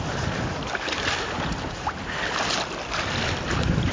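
Wind on the microphone and small waves lapping in shallow water, a steady even wash.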